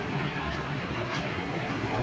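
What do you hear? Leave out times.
Steady street traffic noise, motorbike and car engines running past.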